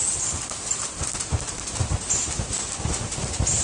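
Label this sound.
bird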